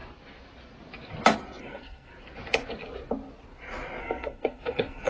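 Plastic clicks from the mini lathe's push-button switch box and controls being worked by hand: one sharp click about a second in, another a second or so later, then a quick run of smaller clicks near the end. No motor starts: the lathe will not power on.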